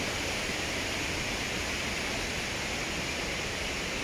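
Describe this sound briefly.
Steady rush of river water pouring over a weir, a constant noise with no breaks.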